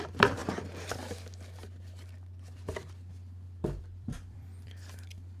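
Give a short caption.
Cardboard packaging being opened and a plastic power strip pulled out of its box: rustling and crinkling with scattered clicks and knocks.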